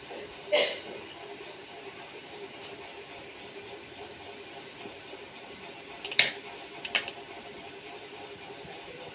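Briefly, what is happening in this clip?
Glass dip pen writing on paper under a steady faint room hum and hiss.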